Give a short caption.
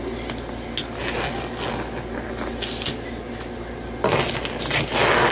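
Washi tape being pressed and smoothed down onto planner paper by fingers with long nails: a few light clicks of nails on the page.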